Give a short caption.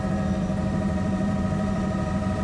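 Helicopter cabin noise in flight.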